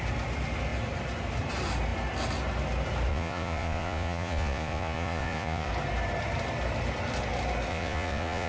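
O gauge model trains running on the layout's track: a steady rumble of wheels and motors.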